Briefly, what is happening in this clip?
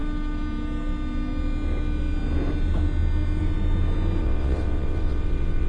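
JR West 201 series electric train heard from inside the car as it pulls away from a stop.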